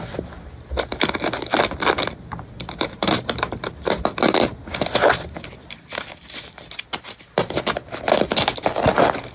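Hands fitting a Raspberry Pi 5 board into a layer of an acrylic case: irregular plastic clicks, scrapes and rustling, loudest around the middle and again near the end.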